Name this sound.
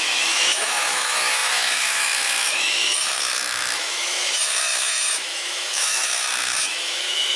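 wood rasping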